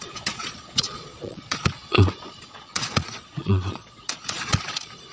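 A machete chopping and scraping into soil and dry leaf litter at the base of a plant stem: irregular knocks and crunches, two or three a second.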